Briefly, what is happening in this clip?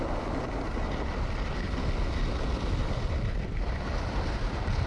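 Blizzard skis carving on hard-packed groomed snow, their edges scraping through each turn, under wind rushing over the camera microphone.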